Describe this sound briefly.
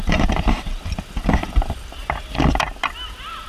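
Handling noise on a body-worn action camera as its wearer walks and turns: irregular knocks and bumps with a low rumble, several of them loud.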